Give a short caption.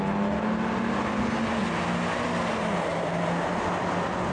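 Car engines revving at a drag strip start line.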